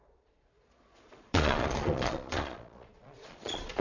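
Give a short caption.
A door struck hard in a crash.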